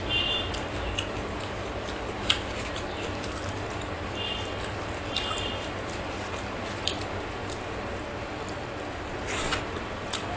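Close-miked eating sounds: soft wet chewing and lip smacks while eating rice and mutton curry by hand, with scattered sharp clicks and a louder smack near the end as a handful goes to the mouth.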